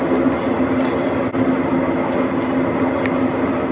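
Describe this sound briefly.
Steady machinery drone with a strong low hum tone and fainter higher tones, with a few faint ticks over it.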